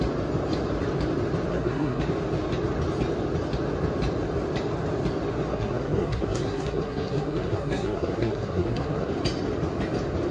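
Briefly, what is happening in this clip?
Loaded sugarcane bins of a narrow-gauge cane train rolling past: a steady rumble with the steel wheels clicking over the rail joints.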